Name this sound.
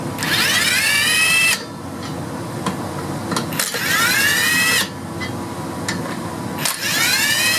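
impact wrench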